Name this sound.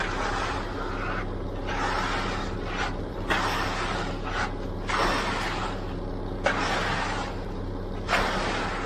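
concrete scraping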